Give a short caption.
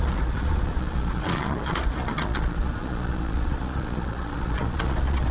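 A steady, low, engine-like idling drone of a toy excavator, with scattered sharp clicks and scrapes as its plastic bucket scoops and tips sand.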